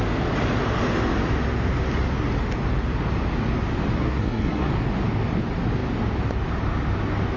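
InterCity 125 high-speed train departing: the last carriages roll past, then the rear Class 43 diesel power car passes and pulls away. The engine and wheels make a steady low rumble.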